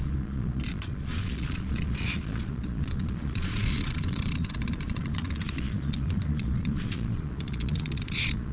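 Fishing reel being worked, its gears and ratchet ticking rapidly for a few seconds from about halfway in, over a steady rumble of wind on the microphone.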